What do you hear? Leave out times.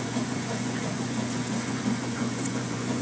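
A steady low mechanical hum, like a running appliance, with a few faint clicks.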